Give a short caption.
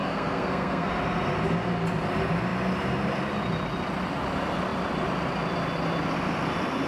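Diesel engines of heavy fire trucks running as they pull out and drive past, a steady dense vehicle noise.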